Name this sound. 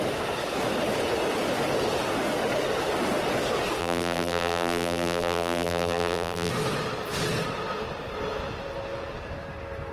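train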